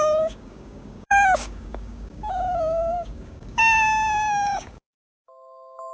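A cat meowing four times, the second call short and the last the longest.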